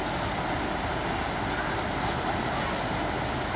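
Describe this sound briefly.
WAP-4 electric locomotive hauling an express train out of the station.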